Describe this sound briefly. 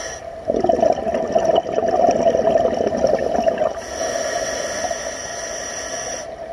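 Scuba diver breathing through a regulator underwater: long bubbling rushes of exhaled air alternate with shorter hissing inhalations that carry a thin high whistle, about five breaths in a slow steady rhythm.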